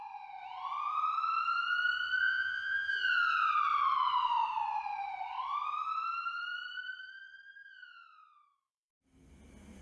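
Emergency-vehicle siren wailing in slow rising and falling sweeps, each a couple of seconds long, fading away about eight and a half seconds in. A faint steady hum follows near the end.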